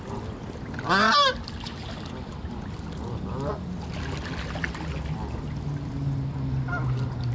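Canada geese on the water: one loud honk about a second in, followed by a couple of fainter calls later.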